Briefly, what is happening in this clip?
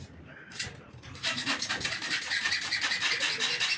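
A hand file rasps back and forth along the handle of a steel cooking spoon in rapid strokes.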